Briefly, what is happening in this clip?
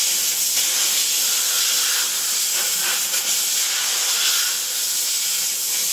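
Compressed-air blow gun hissing steadily as it blows metal chips off a freshly machined part in a mill vise.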